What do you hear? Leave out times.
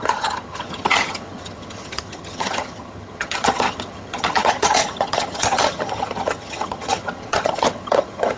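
Resin kit parts, paper instructions and a clear plastic tub being handled and packed.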